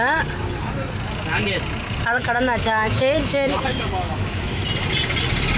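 Several people talking and calling out over the steady low hum of a car's engine, heard from inside the car as it creeps through traffic.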